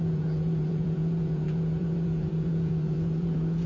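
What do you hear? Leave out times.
Boeing 737-700 cabin drone from its CFM56-7B turbofan engines, heard from inside the passenger cabin: a steady hum with one constant low tone, holding the same pitch and loudness throughout.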